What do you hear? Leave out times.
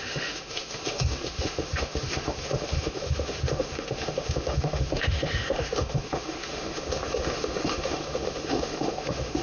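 Wire whisk working a thick flour-and-milk mixture in a stainless steel bowl.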